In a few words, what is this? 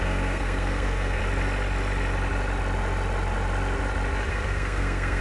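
motorcycle engine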